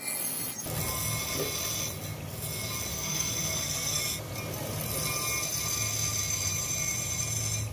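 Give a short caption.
Steel knife blade being ground on a spinning motor-driven abrasive grinding wheel: a steady, high-pitched grinding screech over the motor's run. The sound changes abruptly several times, as the lower hum drops in and out.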